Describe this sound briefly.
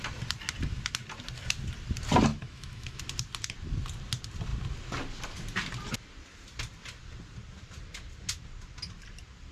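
Knocks and clatter of split firewood and the metal stove door as wood is loaded into a wood-burning sauna stove.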